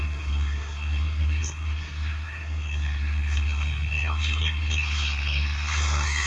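Small birds chirping, the short high calls growing busier about two-thirds of the way through, over a steady low rumble.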